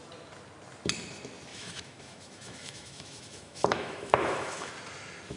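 Fingers rubbing and pressing a paper sticker onto a card on a plastic-covered table, with a few sharp taps; the loudest pair comes about three and a half seconds in, followed by a rustling rub.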